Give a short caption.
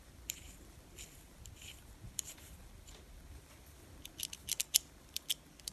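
Light metallic clicks and ticks of small airbrush parts being handled and fitted, the spring retainer going on.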